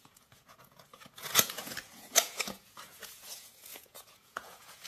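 Cardboard box being opened by hand: the tuck flap is pulled out and the lid lifted, giving scattered scrapes and rustles of card and paper with a few sharp clicks.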